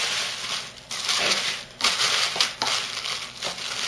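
Shopping bag and wrapping crinkling as they are handled and unwrapped, in several bursts with short pauses about one and two seconds in.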